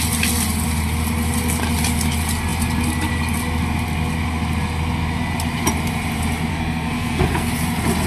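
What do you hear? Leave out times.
Diesel engine of a Hyundai 215 crawler excavator running steadily as its bucket pushes through brush and small trees, with branches cracking and snapping.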